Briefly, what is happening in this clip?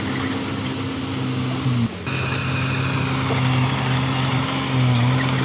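Diesel engine of a small D20 bulldozer running steadily under work.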